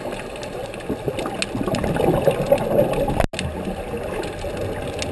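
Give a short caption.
Underwater ambience recorded below the surface: a muffled wash of moving water that swells and eases.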